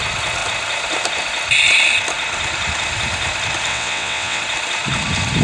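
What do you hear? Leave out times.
Radio-controlled tracked loader running as it works soil, a steady high electric whine from its motors and gear drives.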